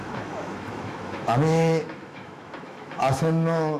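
A man speaking Bengali into a microphone, drawing out two syllables at a steady pitch, about half a second each, in the second half. Steady background noise runs under the voice.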